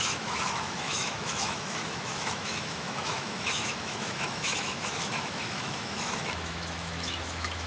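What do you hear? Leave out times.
Food sizzling and crackling in a frying pan on a propane camp stove as it is stirred, over a steady hiss.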